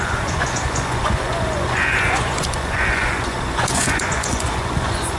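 A bird cawing: several harsh calls, the two loudest about one and a half and two and a half seconds in. A few sharp clicks follow about three and a half seconds in.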